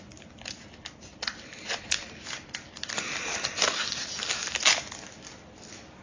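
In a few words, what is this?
booster pack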